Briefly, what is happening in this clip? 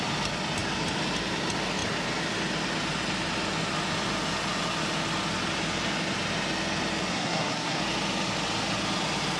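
Suzuki Wagon R's 660 cc three-cylinder K6A engine idling steadily, heard from underneath the car close to the exhaust, with the front exhaust pipe newly replaced to cure a rattle.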